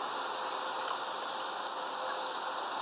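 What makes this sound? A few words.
birds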